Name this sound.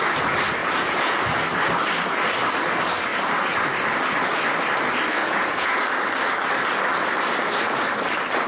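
applause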